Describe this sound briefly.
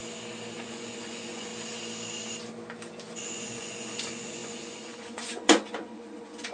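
Aerosol spray paint can hissing in two long bursts with a short break between, as red paint is sprayed.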